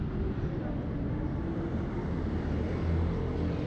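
Street traffic noise: a vehicle engine running close by, with the rumble of traffic and faint voices.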